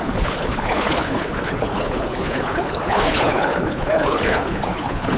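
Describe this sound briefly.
Steady rush of flowing water, with faint voices in the background.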